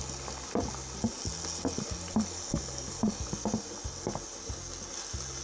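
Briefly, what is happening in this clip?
Chopped bell peppers and chilies sizzling in hot vegetable oil in a metal pot: a steady high hiss.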